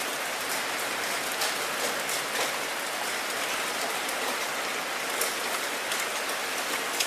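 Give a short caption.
Heavy rain falling steadily on a wet surface: a dense, even hiss with frequent sharp splashes of single drops standing out.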